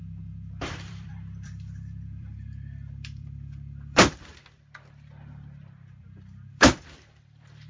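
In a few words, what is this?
gunshot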